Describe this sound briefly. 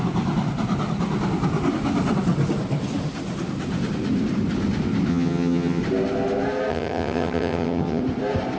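Heritage train, with steam locomotive 3016 and Alco diesel 4490, approaching and passing close by. It grows steadily louder to a constant rumble of wheels on rail.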